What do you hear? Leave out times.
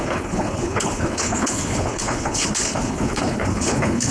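Metro train running, heard from inside the car with passengers' voices.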